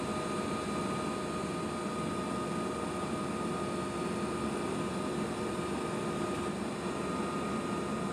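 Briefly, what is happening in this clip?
Helicopter in cruise flight: a steady, loud engine and rotor drone, with a constant turbine whine made of several fixed tones running over it.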